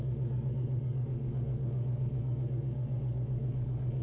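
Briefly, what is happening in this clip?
1998 Jeep Grand Cherokee's 5.2L Magnum V8, bored out to 5.3L, idling loud and steady as it warms up from a cold start. It runs through long-tube headers, no catalytic converter and a 3-inch exhaust with a Flowmaster Super 44 muffler.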